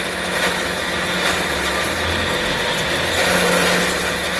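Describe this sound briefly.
Motor-driven vertical spindle machine running and cutting a stack of steel oil-filter end caps.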